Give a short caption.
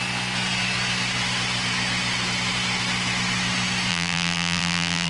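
Machine polisher running steadily on car paint during a polishing test spot, with a steady low drone and a high whine.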